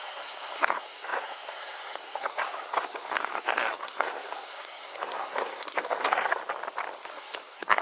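Storm wind rushing through trees in uneven gusts, swelling loudest about five and a half to six and a half seconds in, with many sharp crackles scattered throughout.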